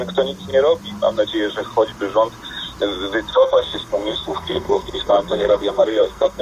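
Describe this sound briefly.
Continuous speech from a broadcast played in the room, with a steady high-pitched whine behind it.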